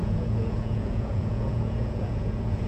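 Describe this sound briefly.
Steady engine and road noise heard inside the cabin of a moving truck, with a constant low hum.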